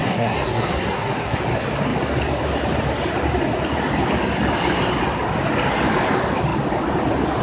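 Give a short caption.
Steady rumble of city street traffic mixed with wind on the microphone, with no distinct events.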